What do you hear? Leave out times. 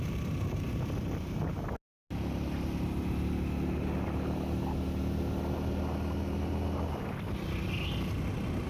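Wind buffeting the microphone on a moving motorcycle, with the bike's engine running underneath.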